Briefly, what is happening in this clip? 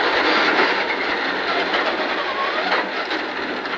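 Rally car engine running flat out with a high steady whine.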